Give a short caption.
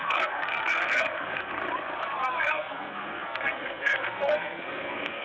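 Grandstand crowd shouting and cheering over the running engines of demolition derby cars.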